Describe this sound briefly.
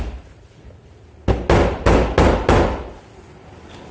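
Hammer tapping out dents in a car's steel door panel.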